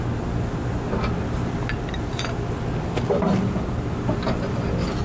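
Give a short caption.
Scattered light clicks and knocks of hands handling metal hose fittings at an air machine's manifold.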